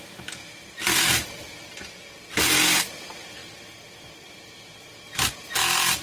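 Cordless drill/driver running in four short bursts, about a second in, near the middle, and twice close together near the end, driving the recoil starter's screws into a chainsaw housing.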